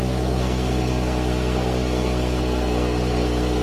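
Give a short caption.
Mercedes-AMG C43 (C450 4Matic) 3.0-litre twin-turbo V6 idling after a cold start, heard at the exhaust tips.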